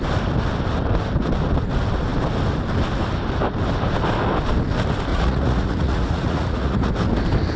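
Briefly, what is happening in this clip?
Steady, loud rush of wind over the microphone of a camera mounted on a Reaper 60 RC glider flying fast while dynamic soaring.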